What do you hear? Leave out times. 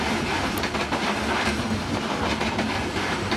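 Humsafar Express passenger coaches running past on the adjacent track, their wheels clattering repeatedly over rail joints and points, with a steady low hum underneath.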